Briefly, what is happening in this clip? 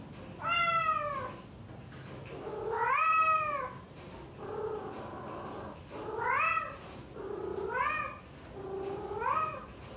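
Male Bengal cat in heat meowing to call a female: six drawn-out calls.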